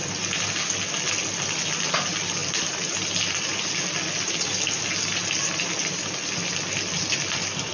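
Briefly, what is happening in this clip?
Mustard oil sizzling and bubbling around pieces of hilsa coated in mustard-poppy paste in a kadai: a steady frying hiss dotted with small crackles.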